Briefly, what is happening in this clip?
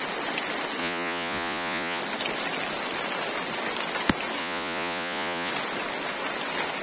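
Rain falling and dripping on rainforest foliage and leaf litter, under a steady high-pitched drone.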